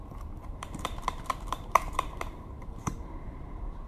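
A quick run of about ten light, sharp clicks and taps over two seconds, from small plastic things being handled close to the microphone.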